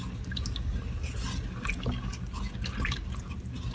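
Wooden spoon stirring rice in stock and wine in a stainless steel Instant Pot inner pot: faint liquid sloshing with small scattered clicks, over a faint steady low hum.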